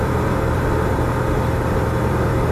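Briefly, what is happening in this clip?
A steady low hum over a faint even hiss, unchanging throughout, with no other events.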